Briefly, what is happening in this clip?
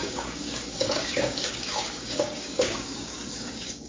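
Kitchen tap running steadily into a sink, with a few faint knocks and clicks from handling at the counter.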